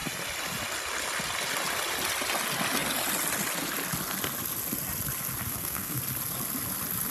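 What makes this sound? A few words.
fountain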